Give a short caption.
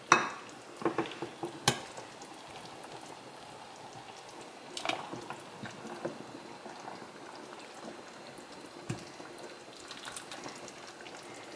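Metal ladle scooping soup from a stainless steel pot and pouring it into a ceramic bowl.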